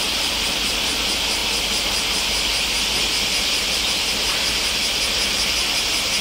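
Insects buzzing in a steady high-pitched chorus, with a fine rapid pulsing in the sound.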